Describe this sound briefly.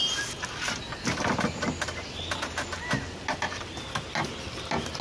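Small birds chirping now and then, with wet handling noises and sharp clicks and knocks as a sturgeon is gutted on a metal tray.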